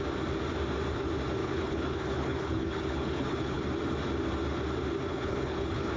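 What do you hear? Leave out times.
Inside the cabin of a Bombardier DHC-8 Q400 taxiing: its two Pratt & Whitney Canada PW150A turboprop engines and propellers running at low taxi power, a steady drone with a constant hum.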